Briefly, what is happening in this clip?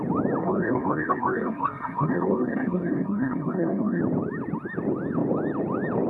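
Sirens of responding bushfire trucks.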